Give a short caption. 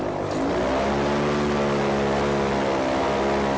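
Airboat engine and propeller heard from on board.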